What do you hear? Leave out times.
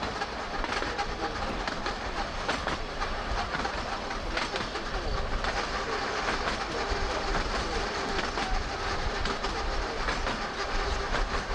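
Narrow-gauge electric tram running along its track, heard from the top deck: a steady rolling rumble with scattered clicks of the wheels over the rails.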